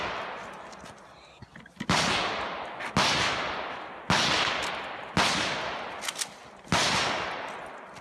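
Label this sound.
shotgun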